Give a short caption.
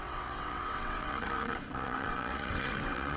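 Honda XR 250 Tornado's single-cylinder four-stroke engine revving up and down under racing load on a dirt motocross track, heard from a camera mounted on the bike, with heavy wind and track rumble on the microphone.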